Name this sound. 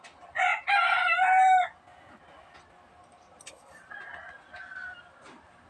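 rooster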